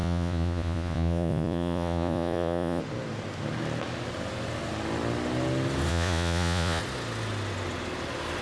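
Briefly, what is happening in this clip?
Several short clips of sports car engines accelerating hard away, including a BMW M3 and a Porsche 911 GT3. Each exhaust note climbs steeply in pitch as the revs rise, and the sound cuts abruptly from one car to the next.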